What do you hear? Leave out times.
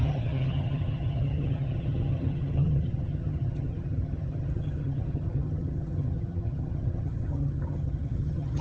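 Car cabin noise while driving: a steady low rumble of engine and road.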